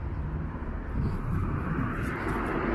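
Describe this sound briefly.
Road traffic on a city street: cars passing one after another.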